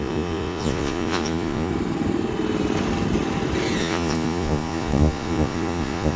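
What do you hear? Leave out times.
Vehicle engine running steadily as it drives along a snow-covered road, with a low hum and a few scattered clicks and knocks.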